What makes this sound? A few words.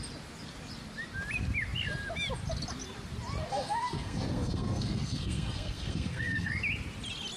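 bird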